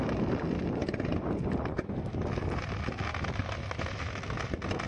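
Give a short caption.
Fireworks going off continuously.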